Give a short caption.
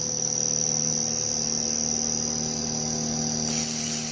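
CNC milling machine cutting steel with an end mill: a steady whine of several held tones.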